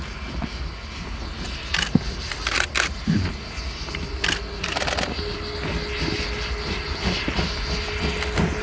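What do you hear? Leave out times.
Steam locomotive working a train in the distance, its exhaust growing louder as it approaches, with scattered sharp clicks that are the loudest sounds.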